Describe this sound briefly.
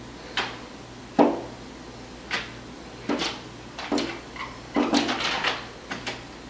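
Pileated woodpecker striking a glass patio door with its bill and wings as it attacks its own reflection.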